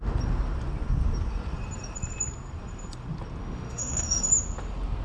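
Outdoor street noise: a steady low rumble of traffic, with a few faint high chirps in the middle, broken by a brief dropout just after the start.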